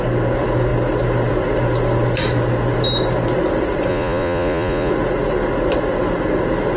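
Induction cooktop being switched off: a sharp click, then a short high beep, after which the hob's steady low hum and high whine stop.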